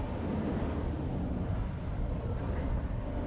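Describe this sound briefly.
Wind rushing over a rider-held camera's microphone on a spinning fairground ride, a steady loud rush with deep rumble.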